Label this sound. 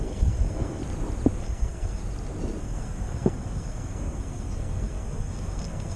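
traffic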